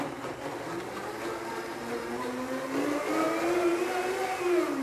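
High-powered countertop blender running loud, blending a ripe banana with water into banana milk. Its motor hum climbs slowly in pitch, then drops as it starts to wind down at the very end.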